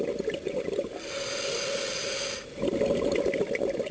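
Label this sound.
scuba regulator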